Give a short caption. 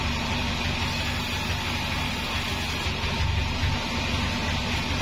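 Large sawmill band saw running steadily as it rips a wooden plank lengthwise.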